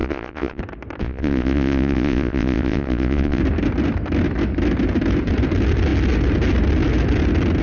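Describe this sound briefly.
Fireworks display going off: rapid sharp bangs and crackles over a low rumble.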